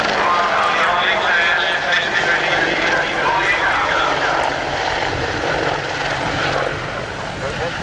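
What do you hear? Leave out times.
RNLAF AH-64D Apache attack helicopter flying a display pass, its twin turboshaft engines and rotors running steadily, with a voice speaking over it.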